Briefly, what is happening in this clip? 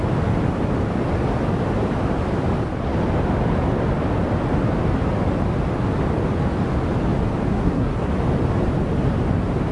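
Ocean surf breaking along a rocky coastline, a steady rushing wash, with wind buffeting the microphone.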